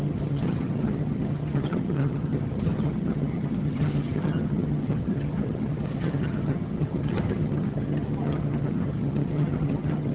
Terminal, Perth Airport WA, Australia - Baggage Claim Conveyor Belt - No Baggage.
An empty baggage carousel, with a man standing nearby. I moved away once he started talking.